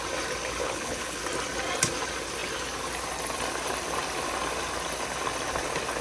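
Chicken frying in hot oil: a steady sizzle, with one short pop about one and a half seconds in.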